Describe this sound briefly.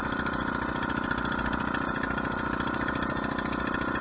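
Engine of a small motorized outrigger fishing boat (bangka) running steadily as the boat cruises, an even, unchanging drone.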